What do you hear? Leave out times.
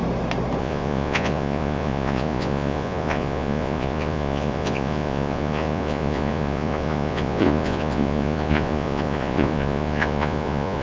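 Scattered clicks and knocks of a socket wrench and wooden block being handled while the bolts of a drill mount are tightened, a dozen or so at uneven intervals, over a steady mechanical hum.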